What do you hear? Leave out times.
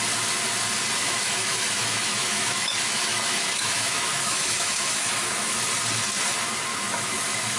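Vegetables stir-frying in a nonstick frying pan.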